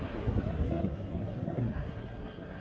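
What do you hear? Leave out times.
DB class 294 (V90) diesel-hydraulic shunting locomotive running slowly as it hauls a string of wagons, a heavy low rumble buffeted by wind on the microphone.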